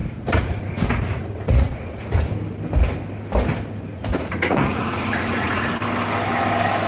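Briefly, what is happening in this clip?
Several short knocks and handling noises.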